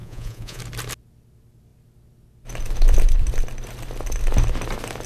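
Rustling and light handling noises. They break off for about a second and a half of dead silence, then come back louder, with scattered knocks and rustles.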